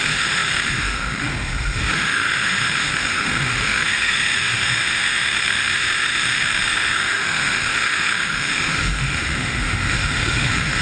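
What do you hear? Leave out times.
Loud, steady rush of freefall wind over the flyer's camera microphone during a wingsuit flight.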